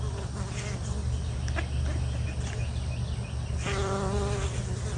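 A flying insect buzzes close to the microphone for about a second, near the end, over a steady low rumble.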